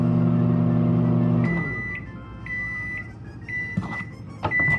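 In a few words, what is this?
microwave oven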